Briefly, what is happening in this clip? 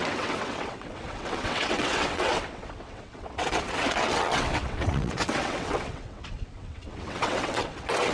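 A ShelterLogic tent's tarp cover rustling and scraping as it is dragged off the metal pipe frame.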